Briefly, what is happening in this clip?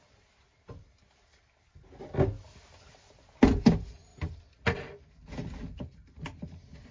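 Metal hose clamps clinking and rattling as they are handled and fitted onto a hose under a sink.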